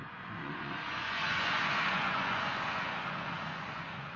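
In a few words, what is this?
noise swell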